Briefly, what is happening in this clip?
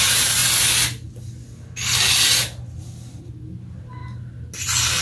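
Aerosol can of hairspray spraying in three goes.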